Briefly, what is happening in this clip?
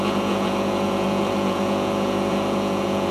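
Siemens iQ1430 washing machine spinning its drum at a steady 1000 rpm in the intermediate spin after the first rinse: an even motor hum and whine that holds the same pitch throughout.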